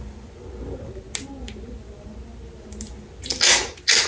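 Handling of a twist-up cushion lip tint pen: a few faint clicks, then a short louder scrape-like burst near the end, otherwise near quiet.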